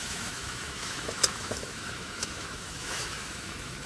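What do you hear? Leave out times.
Goat head meat frying in a metal kadhai over a wood fire: a steady sizzle, with sharp clicks and scrapes of a metal spatula against the pan as it is stirred.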